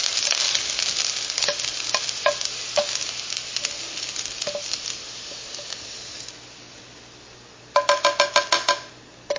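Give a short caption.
Frozen fried rice sizzling in a nonstick frying pan while a spatula stirs and scrapes it, with scattered clicks of the spatula against the pan.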